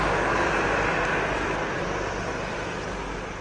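Motor vehicle noise: a steady rushing hum, loudest at the start and fading gradually.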